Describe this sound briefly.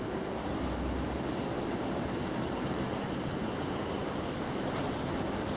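Steady low rumble of background vehicle noise.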